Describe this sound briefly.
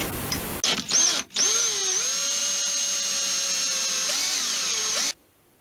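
A few light clicks and scrapes of a scribe against a steel ruler.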